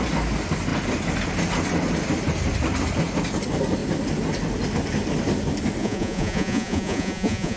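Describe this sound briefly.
Iveco T-Way truck's diesel engine pulling a heavy tipper semi-trailer under load, mixed with steady rough rattling and rumbling noise.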